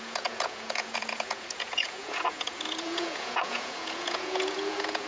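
Scattered small clicks and light rattles of plastic air tubing and push-fit fittings being handled and connected, with a sharper click a little past halfway and another at the end.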